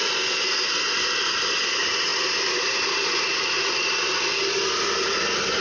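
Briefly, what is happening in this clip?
Subaru B9 Tribeca's 3.0-litre flat-six idling steadily, heard close up in the engine bay, with a steady high-pitched hiss and whine over the engine note; the owner suspects a vacuum leak.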